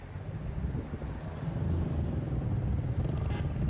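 Motorcycle engine running close by, getting louder about one and a half seconds in, over the low rumble of street traffic.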